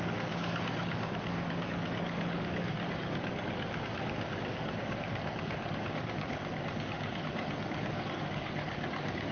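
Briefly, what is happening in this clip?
Engines of old farm tractors running at low speed as they drive past one after another, steady and continuous.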